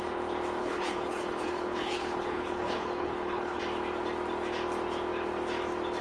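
A steady workshop hum with several fixed tones, under soft scratchy strokes of a brush working resin into fibreglass mat, roughly once a second.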